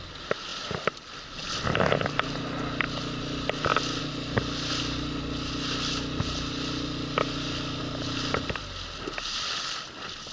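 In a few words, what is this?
boat motor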